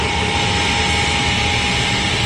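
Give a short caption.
Ilyushin Il-76 jet transport taxiing, its turbofan engines running with a steady loud rush and a high whine.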